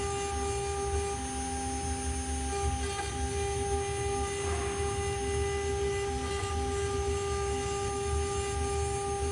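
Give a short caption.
CNC wood router running at steady speed, its spindle giving a constant whine while the small carving bit cuts a groove into a wooden board.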